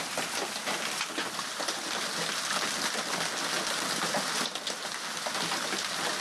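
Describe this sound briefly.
A hailstorm with heavy rain: hailstones pelting a brick-paver driveway and a parked car. A dense steady patter is broken by many sharp separate clicks and pings.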